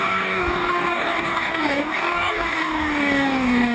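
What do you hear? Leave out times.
Kawasaki ZX-10R inline-four race engine on a track lap, heard from the bike with wind rush.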